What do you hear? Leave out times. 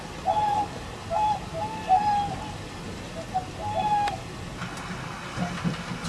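Whooper swans calling.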